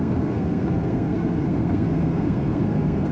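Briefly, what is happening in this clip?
Cabin noise of a Boeing 737-300 landing: a loud, steady rumble of engines and airflow.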